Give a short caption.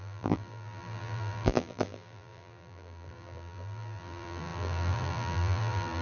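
Consumer fireworks firing in a finale: an irregular run of sharp bangs and shots for most of the stretch.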